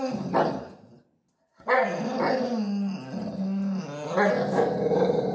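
Dog growling over the food bowls in two long, wavering stretches, a short one at the start and a longer one from about one and a half seconds in: food guarding, the small dog keeping the bigger dog away from the bowl.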